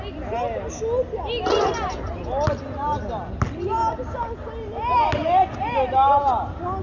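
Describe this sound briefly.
A basketball bouncing on an outdoor court.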